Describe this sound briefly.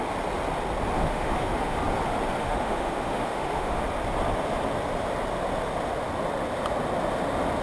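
A waterfall and mountain stream rushing over rocks.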